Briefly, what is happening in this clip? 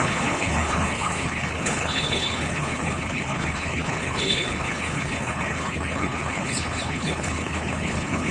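Tractor's diesel engine running steadily.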